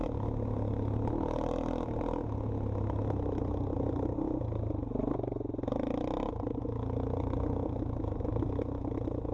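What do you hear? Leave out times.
Sport ATV engine running hard under throttle.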